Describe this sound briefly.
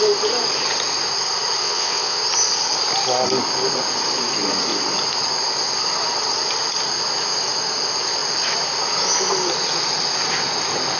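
Steady high-pitched drone of a forest insect chorus, holding two even pitches without a break, with scattered faint clicks over it.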